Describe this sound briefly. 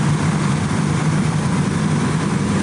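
Fire engine's diesel engine idling, a steady low hum.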